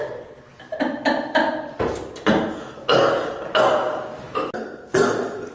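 A man laughing in abrupt, gulping bursts about every half second, breaking into choking and gagging as a popsicle catches in his throat.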